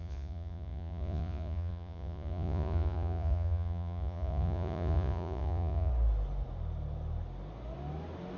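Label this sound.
car engine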